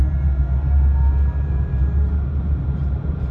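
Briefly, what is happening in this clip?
Inside an Alstom tram car.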